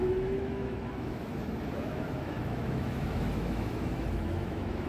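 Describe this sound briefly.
Crotram TMK 2200 low-floor tram passing close by on street track: a steady rumble of wheels and running gear.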